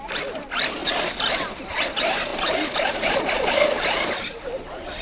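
Radio-controlled monster truck's tyres spinning and scrabbling in loose dirt and gravel as it claws up a slope, a quick irregular run of rasping scrapes.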